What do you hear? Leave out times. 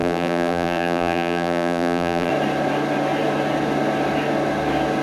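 Steady machine hum: a running machine's drone made of several held tones over a light hiss, holding level and pitch without change.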